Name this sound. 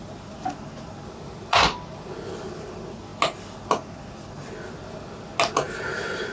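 computer keyboard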